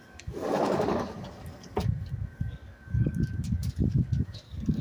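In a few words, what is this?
dove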